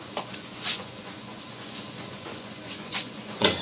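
Steady low hiss of water boiling in the bottom pot of a stainless steel steamer, with a few faint clicks. A short clatter near the end as the glass lid is set on the steamer.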